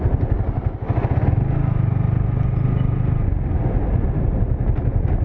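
Yamaha MT-15's single-cylinder engine running steadily as the motorcycle cruises along an open road, heard from the rider's camera. The engine note swells for a second or two about one and a half seconds in, then settles back.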